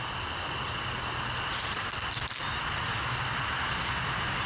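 Canada lynx chewing a plush fox toy with a crackle insert: a short burst of sharp crinkling clicks about two seconds in, over steady outdoor background noise.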